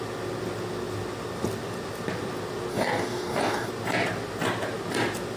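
Scissors cutting thin knit fabric: five short snips about half a second apart in the second half, over a faint steady hum.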